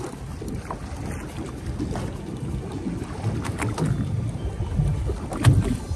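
Wind buffeting the microphone and water noise around a small boat at sea, an uneven low rumble with a few short knocks, the loudest near the end.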